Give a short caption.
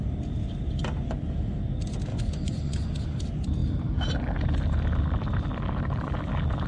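Cooking on a portable gas stove: liquid pouring into a small aluminium camping pot and utensils clinking against it over a steady low rush.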